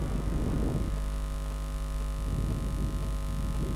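Steady electrical mains hum, a low drone with a row of higher even tones over it, running throughout. Two stretches of faint noise sit beneath it, one early and one in the second half.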